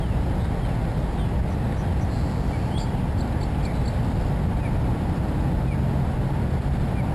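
Steady low outdoor background noise with scattered short, high bird chirps.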